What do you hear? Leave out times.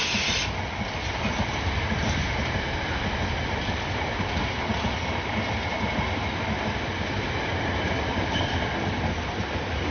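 Long freight train passing close by.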